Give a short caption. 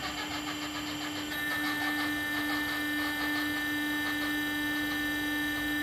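Hydraulic drive of a monoser PB15-R3 remote-controlled concrete placing boom running with a steady hum and whine as the boom slews.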